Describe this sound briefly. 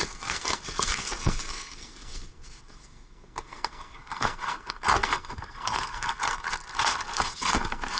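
Plastic shrink wrap and foil wrappers of hockey card packs being slit, torn open and crinkled in several bursts, with small clicks and taps of cardboard and packs being handled in between.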